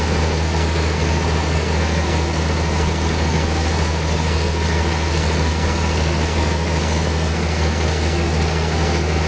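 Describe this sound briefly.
Sawmill machinery running steadily, with a loud, unchanging low hum.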